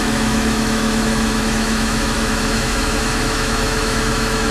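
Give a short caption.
Tormach CNC mill's spindle running in its low belt range, driving a 3/8-inch end mill through a light-radial, deep-axial cut in hard Hastelloy X under flood coolant. It makes a steady machine whine of a few fixed tones over coolant hiss.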